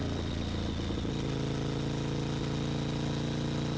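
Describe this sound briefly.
Ducati Monster 1100 EVO's air-cooled L-twin engine running through a Competition Werkes slip-on exhaust while riding. The engine note climbs steadily under throttle and drops sharply several times.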